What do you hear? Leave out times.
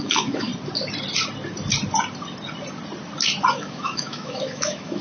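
A man eating fried catfish and rice by hand, chewing close up, with frequent small wet clicks from his mouth and the food.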